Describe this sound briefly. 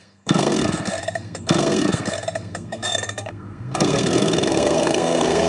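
52cc two-stroke petrol chainsaw being pull-started with the choke pushed in: two sharp pulls each fire it briefly before it dies away.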